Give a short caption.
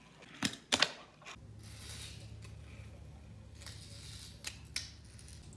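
Fingerboard (a finger-sized skateboard) doing tricks on a tabletop: about a dozen sharp, irregular clacks of the deck and small wheels popping and landing.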